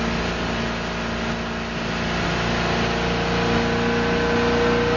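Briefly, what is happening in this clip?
Tow boat's engine running steadily at skiing speed, with the rush of water and wind around the moving boat.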